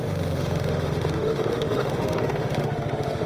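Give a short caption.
Motorcycle engine running steadily while riding, with wind and road noise.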